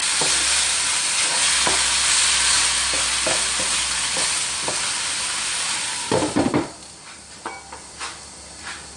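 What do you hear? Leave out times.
Chicken pieces frying in a non-stick wok.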